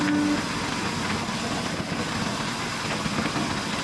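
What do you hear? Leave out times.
Bathtub faucet running, a steady stream of water pouring into a nearly full tub.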